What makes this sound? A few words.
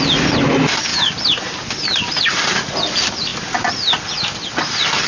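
bird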